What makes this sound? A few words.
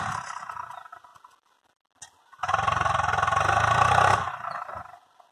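tractor engine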